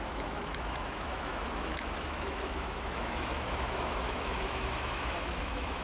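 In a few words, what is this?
tram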